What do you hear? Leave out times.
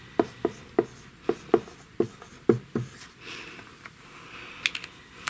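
Dry-erase markers writing on a whiteboard.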